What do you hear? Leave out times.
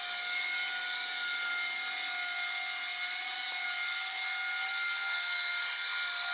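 Homemade ducted coaxial copter in flight: its two counter-rotating propellers give a loud, steady whine made of two close tones that waver a little in pitch now and then.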